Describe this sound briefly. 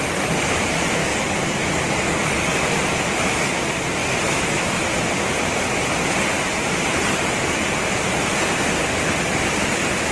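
Fast mountain river rushing over boulders in white-water rapids: a loud, steady rush of water.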